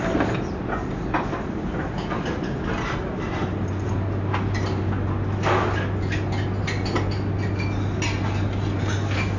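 Restaurant kitchen clatter: plates and utensils clinking and knocking at irregular moments over a steady low hum.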